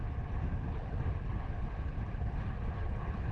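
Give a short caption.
Wind buffeting the microphone while riding, over a steady drone from the moving vehicle that holds an even pitch throughout.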